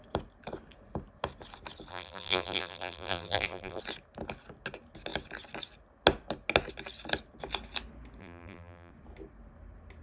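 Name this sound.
spoon and bowl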